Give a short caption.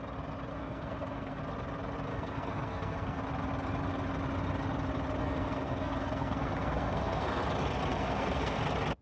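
Diesel engine idling steadily with a constant hum.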